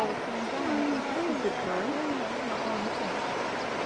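Steady rush and splash of river water as zebras and wildebeest swim and plunge across, with indistinct voices talking over it.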